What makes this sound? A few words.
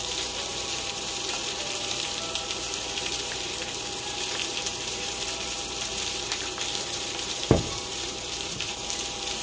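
frying pan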